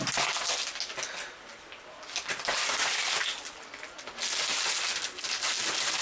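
Plastic bubble mailer crinkling and rustling in irregular bursts as it is handled and opened.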